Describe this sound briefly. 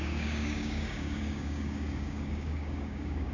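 Diesel engine of a Mercedes-Benz highway coach running as it pulls away and drives off along the road.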